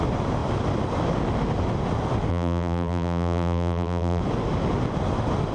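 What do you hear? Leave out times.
Honda CR-X driven hard on a track lap: a steady rush of wind and road noise with the engine running underneath, picked up by a camera mounted on the outside of the car.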